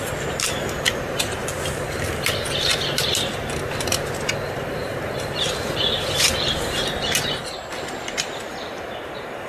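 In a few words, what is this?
bamboo handling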